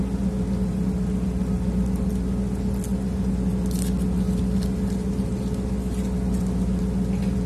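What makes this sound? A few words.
stirring pot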